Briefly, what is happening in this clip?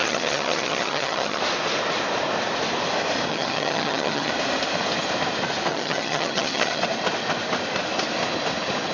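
Freight train cars rolling past at close range: steady noise of steel wheels on the rails, with repeated clicks as the wheels pass over rail joints.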